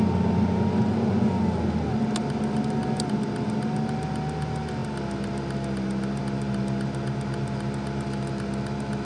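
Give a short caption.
A car's engine heard from inside the cabin during slow driving, its note rising and falling several times as the car speeds up and slows down.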